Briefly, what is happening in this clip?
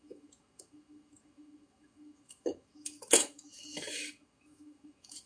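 Metal hand tools clicking and clinking on a workbench as pliers work the wires and spade connectors on the fencer's capacitors.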